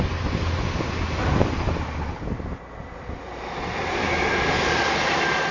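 Class 185 diesel multiple unit passing: a steady low engine and wheel rumble with a crackle of short knocks. About two and a half seconds in, it cuts to a rushing noise that swells and eases with a faint steady high whine, as another train approaches.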